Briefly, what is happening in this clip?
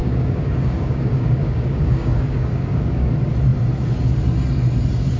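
Car engine and tyre noise heard from inside the cabin while driving.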